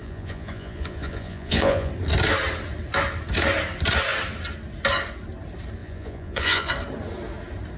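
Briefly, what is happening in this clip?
Kitchen knife cutting a white onion on a cutting board: irregular sharp knocks of the blade hitting the board, often in quick pairs, with short pauses between cuts.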